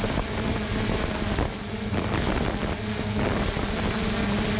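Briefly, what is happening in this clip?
Camera drone's electric motors and propellers humming steadily in flight: a low hum with a faint high whine, shifting a little in pitch now and then, with wind buffeting the microphone.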